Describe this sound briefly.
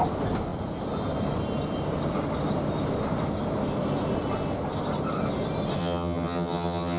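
Steady running noise inside an intercity coach driving at speed: its diesel engine, tyres on the road and light rattling of the cabin.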